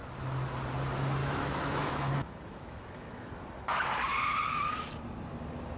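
Car driving in with its engine running, then a short tyre screech about three and a half seconds in as it pulls up, followed by the engine idling.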